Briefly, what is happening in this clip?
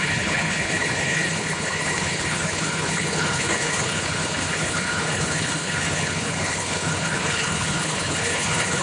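Kubota DC-70 Plus combine harvester running steadily under load while harvesting rice, its engine and threshing machinery making a constant, loud drone.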